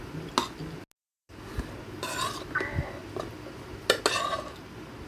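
A metal spoon and fork clink and scrape against a plate of rice while eating. There are several sharp clinks, two of them close together near the end. The sound cuts out completely for a moment about a second in.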